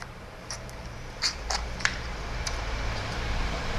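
Small wet clicks and squelches of jelly being sucked and squeezed out of a plastic tube, a handful of short sharp ones spread through, over a low hum that grows louder toward the end.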